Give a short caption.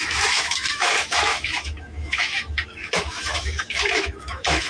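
Kitten's claws scratching and scrabbling on a cardboard shoebox as it moves in it and climbs out: irregular rustling scrapes with a few sharp taps.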